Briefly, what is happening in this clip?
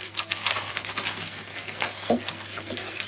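Thin plastic bag crinkling and rustling as a small speaker is pulled out of its wrapping, with a few knocks as the speaker and bag are handled.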